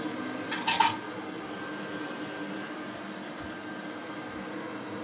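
Vestel Tarçın S stand mixer running steadily, its wire whisk beating egg-and-sugar batter in the bowl, with a brief clink about a second in.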